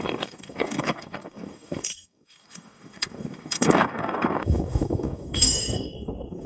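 Steel hand tools, a ratchet, extension bar and sockets, clinking and knocking as they are handled and set down on the ground, with one sharper ringing clink about two thirds of the way through.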